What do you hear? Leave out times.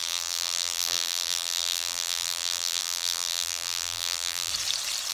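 Sausage slices frying in hot oil, browning: a steady sizzle with fine crackles throughout.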